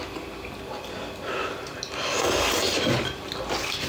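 A person eating close to the microphone: quiet chewing, then a louder slurp or mouth noise about two to three seconds in, with a few light clicks after.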